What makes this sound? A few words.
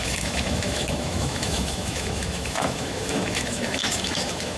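plastic sheeting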